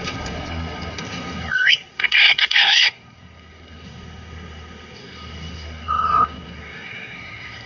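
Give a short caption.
Indian ringneck parakeet whistling.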